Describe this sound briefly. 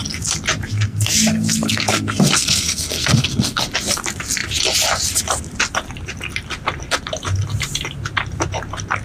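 Close-miked chewing and biting of braised pork leg, a dense run of short clicks.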